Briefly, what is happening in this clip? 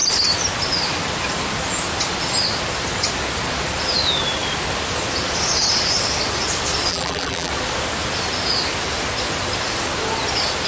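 Outdoor forest ambience: many short, high bird chirps scattered over a steady background hiss, some in quick clusters and one gliding downward.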